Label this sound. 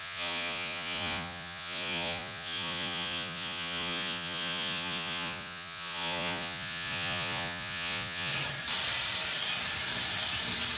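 scraping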